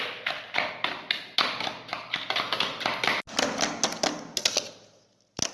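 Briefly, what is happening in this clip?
Metal spoon knocking quickly and repeatedly against the inside of a stainless steel tumbler, mashing bananas, sugar and ice together.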